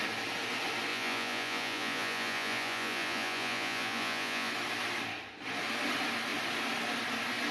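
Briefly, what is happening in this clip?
Electric blender-type grinder running at speed, blending garlic cloves with olive oil into a paste.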